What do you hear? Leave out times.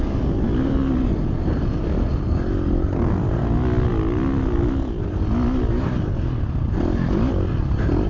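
KTM 450 SX-F four-stroke single-cylinder motocross engine heard on board while riding through deep sand, its revs rising and falling again and again as the throttle is worked over the holes.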